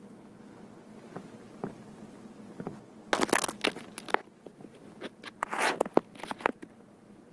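A young bearded dragon's claws scrabbling and scraping over the recording device right at the microphone: a quiet start, then a burst of sharp clicks and rasping scrapes from about three to six and a half seconds in.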